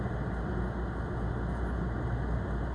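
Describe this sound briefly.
Commuter train running at speed, heard from inside the passenger car as a steady, loud low rumble with a few faint clicks.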